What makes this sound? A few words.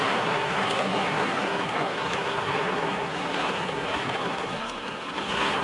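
rain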